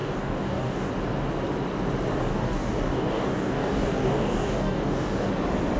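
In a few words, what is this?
subway train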